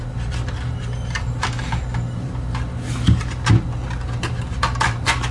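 Small plastic clicks and taps as a plastic inner cover is handled and fitted onto a smoke and CO detector's circuit board. Two louder knocks come about three and a half seconds in, and a quick run of clicks follows near the end.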